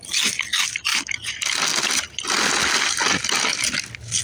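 Clear plastic bag crinkling as dry Cinnamon Toast Crunch squares are poured out onto a cloth: a dense crackle of many small pieces that eases off near the end.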